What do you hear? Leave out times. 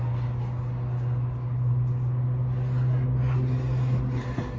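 A steady low mechanical hum, with a few soft footsteps.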